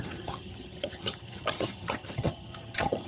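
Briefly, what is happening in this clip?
Staffordshire bull terrier chewing and crunching small bits of food picked up off the carpet: faint, irregular crunching clicks.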